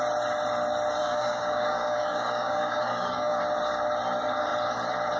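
Samsung dishwasher running steadily with a constant pump hum, stuck in its LC leak-error cycle: water collected at the leak sensors in the base tray makes it keep pumping to drain.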